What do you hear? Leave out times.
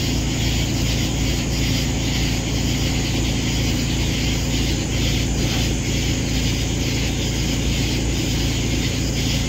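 Steady night-time insect chorus, a high continuous chirring, over a low steady hum.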